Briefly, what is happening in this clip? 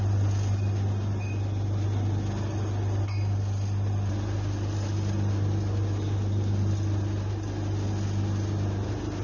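Roll slitting machine running while cutting a roll of black tape into narrow rolls: its electric motor and spinning shaft give a steady low hum.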